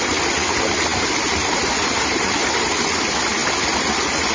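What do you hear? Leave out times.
Small rocky stream running high, its water rushing and splashing over a rock ledge: a steady, unbroken rush of water.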